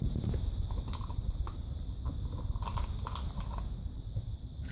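Scattered light clicks and taps from a plastic surprise-toy capsule and its clear wrapper being handled on a table, irregular and a few per second at most.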